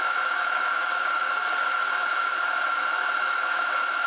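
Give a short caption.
Small milling machine running with a steady whine as an end mill takes a clean-up cut along the outside faces of a small metal part held in a vice.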